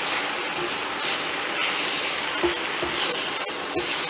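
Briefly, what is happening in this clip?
Chicken, noodles and vegetables sizzling in a Lodge 9-inch cast iron mini wok, with the steady hiss broken by irregular scrapes and knocks of a wooden spatula stirring them against the iron.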